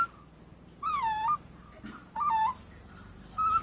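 Puppy whining: four short, high-pitched cries about a second apart, each bending in pitch.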